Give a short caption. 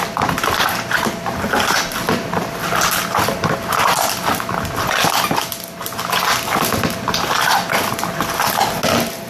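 Slime being squeezed and kneaded by hand.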